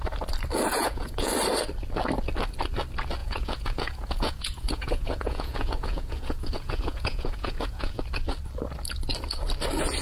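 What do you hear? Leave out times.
Close-miked mukbang eating of thick chewy noodles in chili sauce: wet chewing and mouth sounds with many small clicks.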